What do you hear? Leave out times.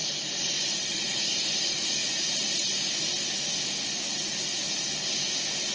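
Hot air rework station nozzle blowing a steady hiss of hot air onto a laptop motherboard to desolder a capacitor.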